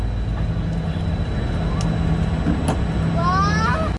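Aircraft cabin noise in flight: a steady low rumble with a steady hum. In the last second a child's voice rises in a short vocal call.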